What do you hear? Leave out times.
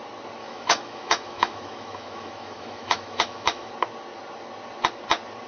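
Kitchen knife cutting broccoli on a wooden cutting board.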